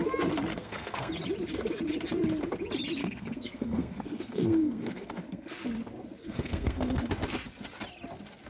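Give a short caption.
Pigeons cooing.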